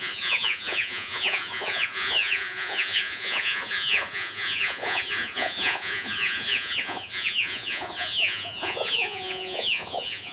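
Free-range chickens: a continuous chorus of short, high peeps falling in pitch, with a deeper drawn-out call about eight and a half to ten and a half seconds in.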